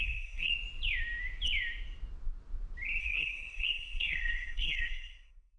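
A bird call: a four-note phrase of a held whistled note, a short note, then two notes sliding down, played twice about three seconds apart. A low rumble runs underneath, and both fade out near the end.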